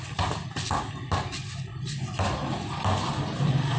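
Rubber basketball dribbled on a concrete court: about six sharp bounces at an uneven pace.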